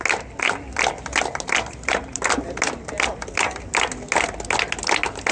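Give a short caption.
A small group of people clapping by hand, a steady run of sharp claps with no break.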